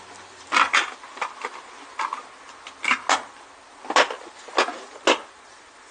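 A handful of faint, separate clicks and knocks, some in quick pairs, as a small jar is picked up and handled on a tabletop.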